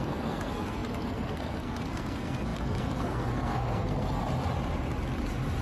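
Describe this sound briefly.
Typhoon rain and wind.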